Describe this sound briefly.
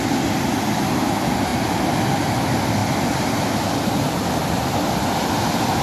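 Glacier-fed mountain stream and waterfall: white water pouring over rocks in a steady wash that grows gradually louder.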